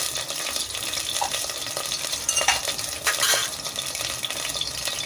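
Tomato-and-onion masala with added water and oil sizzling steadily in a steel pot over the flame, a soft, even hiss. A few short clicks about halfway through.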